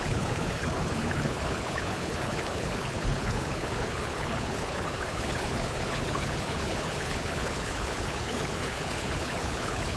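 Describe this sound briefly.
Steady rain falling.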